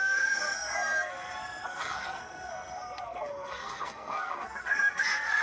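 A flock of chickens clucking, with roosters crowing, their calls overlapping; long drawn-out crows stand out at the start and again near the end.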